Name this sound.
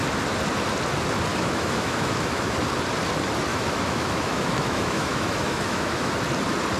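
river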